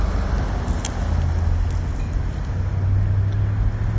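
A car's engine running on the street, a steady low hum that grows a little louder after about a second, over outdoor background noise.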